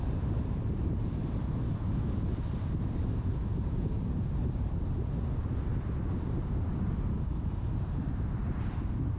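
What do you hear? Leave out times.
Steady road noise of a car driving: a low rumble from tyres and engine with a hiss of wind over it.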